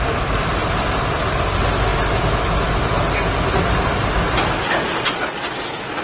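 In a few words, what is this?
train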